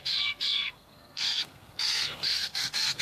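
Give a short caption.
Fork-tailed drongos giving a series of short, harsh warning calls in irregular groups, about a dozen in all. These are false alarms, given to make a foraging bird flee and leave its food behind.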